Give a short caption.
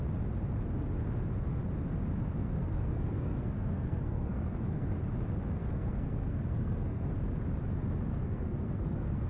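Beechcraft Bonanza S35's six-cylinder Continental engine and propeller running at takeoff power as the airplane lifts off and climbs out, heard from under the wing as a loud, steady, deep rush of engine and airflow noise.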